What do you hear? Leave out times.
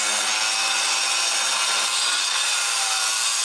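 Angle grinder cutting into a roof tile: a steady whine over an even grinding hiss, held without a break. The tile is being ground to fit over a solar-panel mounting tile hook.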